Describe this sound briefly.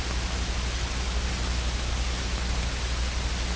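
Steady hiss and low hum of an old film soundtrack, with no other sound standing out.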